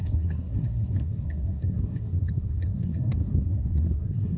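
Steady low rumble of a car driving along, heard inside the cabin: engine and tyre noise. A faint regular ticking, about four ticks a second, runs through the first half.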